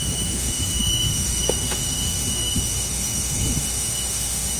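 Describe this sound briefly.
Steady jet-turbine noise on an airport ramp: a continuous roar with a constant high-pitched whine.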